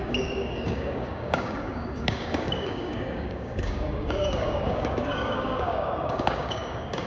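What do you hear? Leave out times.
Badminton rally in a gymnasium: sharp clicks of racket strings hitting the shuttlecock and short high squeaks of sneakers on the gym floor, over a background of people chatting in the hall.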